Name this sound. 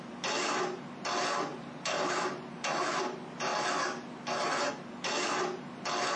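hand file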